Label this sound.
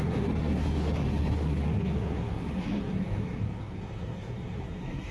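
tractor engine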